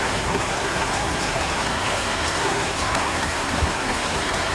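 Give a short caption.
Steady rain falling in an even hiss, with a low rumble of traffic underneath.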